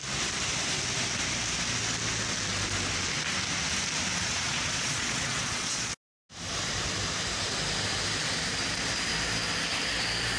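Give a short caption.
Heavy rain falling on wet pavement and running water, a steady hiss broken by three short gaps of silence. In the quieter middle stretch, separate drops can be heard pattering.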